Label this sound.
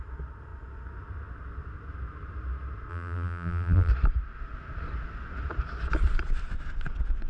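wind noise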